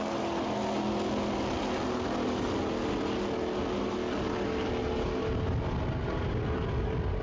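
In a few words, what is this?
race car engine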